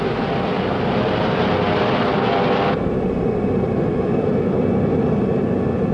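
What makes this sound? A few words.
rotary cannon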